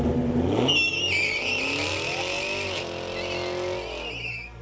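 Chevrolet Camaro doing a burnout: the engine revs up, falls back and revs again while the rear tyres squeal in a wavering high screech. The squeal starts about a second in and stops near the end.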